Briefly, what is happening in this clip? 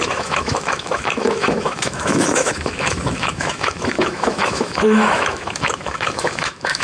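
Close-up eating sounds of a giant king crab: gloved hands crack and pull apart the shell, and the mouth bites and chews the crab meat, giving many small crunches and clicks.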